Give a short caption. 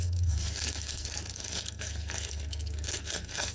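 Packaging handled.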